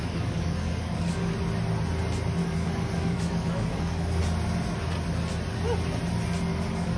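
A sportfishing boat's engine running steadily with a low hum while under way, over a constant rush of wind and water from the boat moving through rough, whitecapped water.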